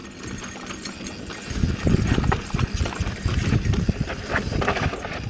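Yeti SB 4.5 mountain bike descending a steep, rough trail: tyres and frame rattling and clattering over rocks and ruts, growing louder and denser with knocks about one and a half seconds in.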